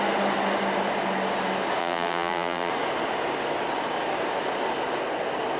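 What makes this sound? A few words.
passenger train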